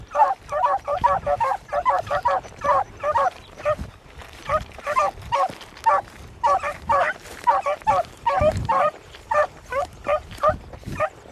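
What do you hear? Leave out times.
Beagles baying on a rabbit's scent trail.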